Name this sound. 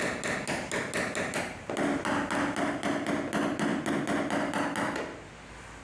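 hammer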